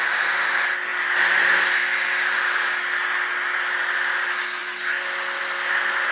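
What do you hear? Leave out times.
Hair dryer running, a steady rushing hiss of blown air with a faint motor hum beneath, drying wet alcohol ink on linen.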